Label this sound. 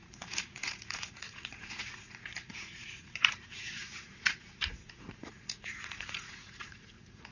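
paper pages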